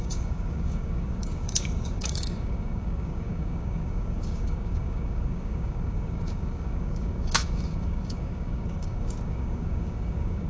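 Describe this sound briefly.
Scattered sharp metallic clicks and taps of pliers and a ring-terminal cable lug being handled at a truck battery's terminal, over a steady low hum.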